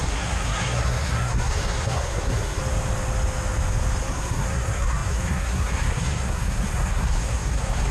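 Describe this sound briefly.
Electric RC P-51D model's motor and propeller whining in flight on a 3-cell LiPo pack, the pitch slowly rising and falling as the plane circles the field.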